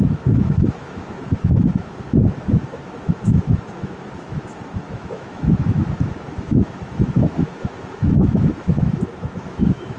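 Irregular soft low thumps and knocks close to the microphone, a dozen or so scattered at uneven intervals, over a faint steady hiss.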